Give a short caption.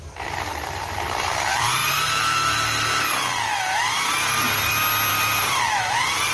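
Power drill running with its bit in the metal of a chainsaw crankcase; the motor's pitch dips and recovers several times as the bit bites.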